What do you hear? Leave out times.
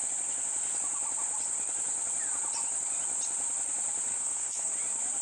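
A steady, high-pitched insect drone, such as cicadas in roadside forest.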